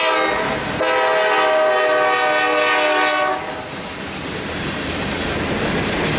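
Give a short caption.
A GE C40-8 diesel locomotive's air horn sounds a long blast, a short one and a final long one, the closing part of the grade-crossing signal.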